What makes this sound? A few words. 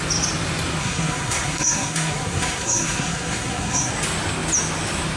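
bird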